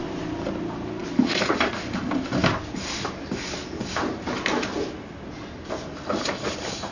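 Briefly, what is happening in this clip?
Hardcover books and journals being handled and set down on a wooden table: scattered light knocks and taps with paper rustling.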